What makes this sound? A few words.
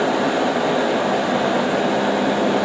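blower motor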